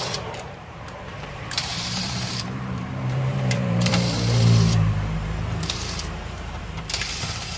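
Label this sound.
electric screwdriver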